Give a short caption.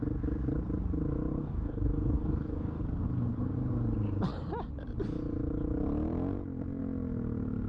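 Single-cylinder engine of a 2016 Suzuki DRZ400SM supermoto running on the move, its pitch rising and falling several times as the throttle is opened and closed.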